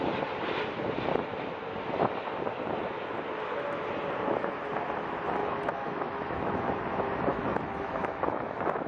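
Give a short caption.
Air France Boeing 777-200's twin GE90 turbofans on final approach, a steady rushing jet noise as the airliner passes low overhead toward the runway.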